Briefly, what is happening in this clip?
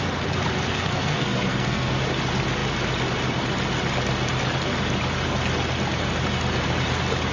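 A small rocky stream rushing and cascading over boulders: a steady, even rush of water. A low steady hum lies under it.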